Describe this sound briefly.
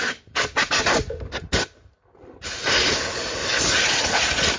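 Compressed-air blow gun hissing as it blows dirt off a small engine: one long continuous blast.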